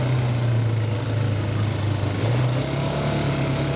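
ATV (quad bike) engine running steadily while riding along a dirt track; its note steps up slightly about halfway through.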